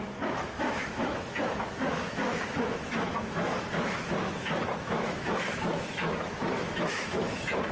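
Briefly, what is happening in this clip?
Durango & Silverton K-36 steam locomotive No. 486 pulling away.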